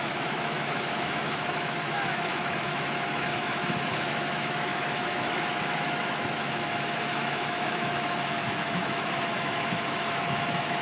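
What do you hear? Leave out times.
Heavy diesel engine running steadily at idle, with a steady whine over it.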